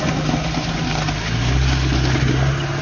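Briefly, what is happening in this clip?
Off-road 4x4's engine running with a loud exhaust, heard from inside the cab, its revs stepping up and down as it crawls in low gear.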